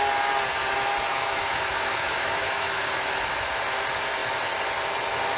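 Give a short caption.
A few small plastic clicks as the Oregon PowerSharp sharpener is fitted onto the bar.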